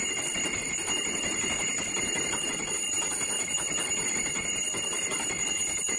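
Pooja hand bell rung rapidly and without pause, a continuous loud clanging ring with steady high tones.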